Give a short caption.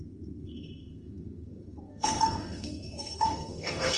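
Metal kitchenware clinking.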